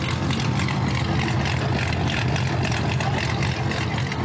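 Lowered pickup's 6.0-litre V8 idling steadily, heard close to its side-exit dual exhaust.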